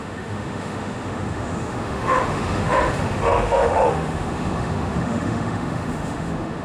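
A dog barks about five times in quick succession, a little over one and a half seconds in, over a steady background hum of traffic.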